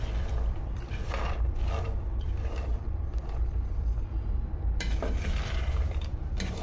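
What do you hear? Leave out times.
Freshly roasted peanuts being stirred in a hot pan with a wooden spoon: the dry nuts rattle and scrape against the pan in irregular strokes, over a steady low hum.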